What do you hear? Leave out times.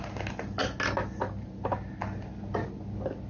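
Scattered light metallic clicks and clinks as the chainsaw's guide bar and chain are handled with the bar nuts loosened to finger tight, ready for tensioning.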